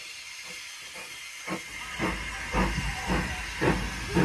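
Steam hissing from the small saddle-tank locomotive Rosyth No. 1 as it runs slowly past with its carriages. From about one and a half seconds in there is a regular beat of knocks, about two a second, as it draws near.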